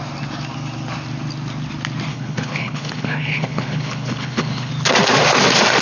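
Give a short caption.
A horse galloping on grass, its hoofbeats on the turf, with voices in the background.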